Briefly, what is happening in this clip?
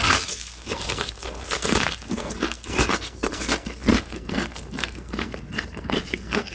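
Close-miked crunching and chewing of crispy fried chicken, with loud crunchy bites in bursts and wet chewing between them.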